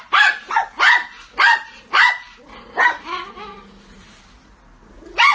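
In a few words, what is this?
dog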